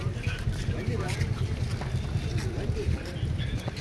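Wind rumbling on the microphone of a handheld phone carried along by a walking crowd, with several people's voices talking in the background and a few scuffs of sandalled footsteps on concrete.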